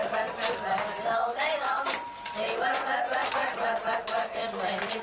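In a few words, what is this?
metal clinking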